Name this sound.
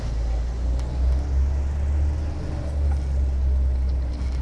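wind noise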